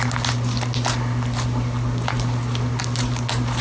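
Green slime with lotion worked into it being squeezed and pulled apart by hand, giving scattered faint sticky clicks and pops, the sharpest about three and a half seconds in. A steady low hum runs underneath.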